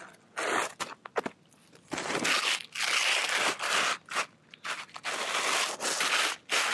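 Gritty scraping and crunching of asphalt roof shingles being slid and rubbed under a gloved hand: a few short scrapes at first, then long, dense stretches of scraping through the second half.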